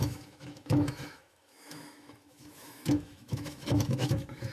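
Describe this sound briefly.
Irregular knocks, clinks and rubbing of hands and tools working on a sink's shutoff valve and supply line, which is clogged with debris.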